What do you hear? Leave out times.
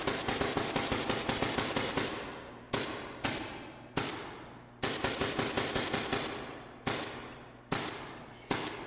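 2009 Shocktech SFL Autococker paintball marker firing long rapid strings of shots.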